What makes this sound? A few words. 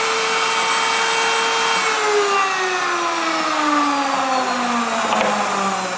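router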